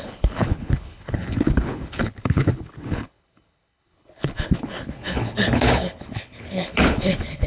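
Close handling noise from a phone being moved about by hand: irregular rubbing, bumps and clicks. It drops out to dead silence for about a second near the middle.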